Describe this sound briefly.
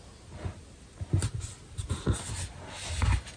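Paper sticker sheets and a sticker book being handled on a desk: soft rustles, light taps and small clicks as a page of the book is turned.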